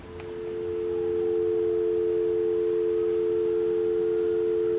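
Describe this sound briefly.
Telephone line sounds: a click.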